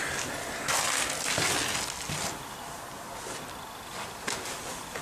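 Footsteps crunching and scuffing over debris on a concrete floor, loudest about half a second in, then softer, with one sharp click near the end.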